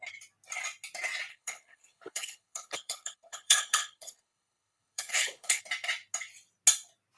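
A spoon scraping and clinking against cookware in short, irregular strokes, as a cheese sauce is spooned out.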